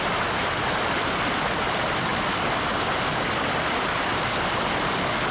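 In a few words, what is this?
water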